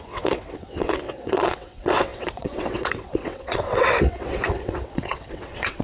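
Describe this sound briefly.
Close-miked eating sounds: chewing and mouth smacks with many sharp, irregular wet clicks, along with fingers mixing rice and curry on a plate.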